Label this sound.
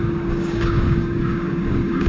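songbird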